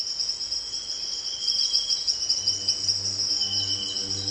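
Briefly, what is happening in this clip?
A steady, fast-pulsing cricket-like insect trill fades in at the opening of the track, with short repeated calls a little lower in pitch.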